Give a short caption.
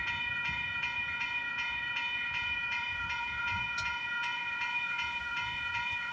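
Railway level crossing warning bell ringing continuously, a rapid, even series of bright tones that signals a train is approaching.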